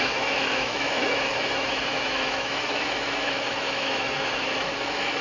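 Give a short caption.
Motor of a kitchen blending appliance running steadily at one speed, pureeing a dip of fresh herbs, olive oil and Greek yogurt.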